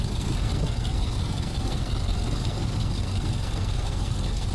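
1917 Ford Model T's four-cylinder flathead engine running as the car drives along, heard from inside the open car: a steady, low running sound with no letup.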